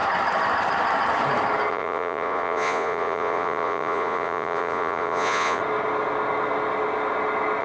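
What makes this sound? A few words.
model train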